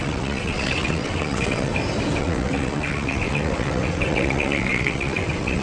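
Insects chirping: short, high-pitched chirps repeating quickly and continuously, over a steady low rumble of background noise.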